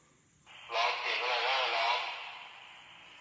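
A voice-like sound with a wavering, warbling pitch, loud for about a second and a half, then fading to a fainter drawn-out tail that cuts off suddenly.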